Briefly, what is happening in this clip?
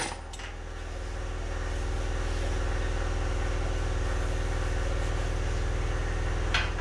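Pneumatic planishing hammer running steadily, its fast hammering on a welded steel dash panel making a loud, continuous buzz.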